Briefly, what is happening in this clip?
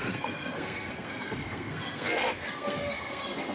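Double-stack intermodal freight cars rolling past, a steady rumble of steel wheels on rail with clacking and some light wheel squeal.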